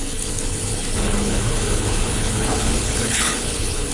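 Prawn masala dosa sizzling steadily in oil on a dosa griddle. A little over three seconds in, a metal spatula scrapes briefly as it slides under the dosa to flip it.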